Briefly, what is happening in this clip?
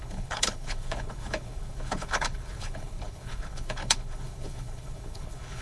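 Cables and plastic connectors being handled and bent into a loop: scattered small clicks and rattles of wire against fittings, over a steady low hum.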